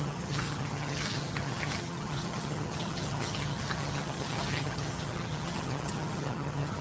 Porto, Jardins do Palácio de Cristal do Porto - ducks
a few ducks walked across one of the pathways in the park. the recorder draw their attention for a brief moment. they jabbered around it and continued their way. calls of other birds living in the park in the background.